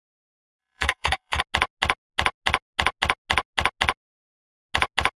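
Computer keyboard keystrokes at an even pace of about four a second. There is a run of about a dozen, a short pause, then about half a dozen more, with no other sound between them.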